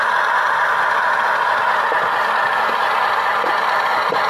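Tsunami sound decoder in an HO-scale Proto 1000 Alco RS-10 model locomotive playing steady diesel engine running sound through its small speaker as the model rolls along the track. A few light clicks come in over the second half.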